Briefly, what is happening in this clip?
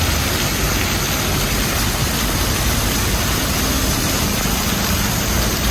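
Water from a public fountain's jets falling and spilling over the rim of a stone platform into the basin, giving a steady splashing hiss.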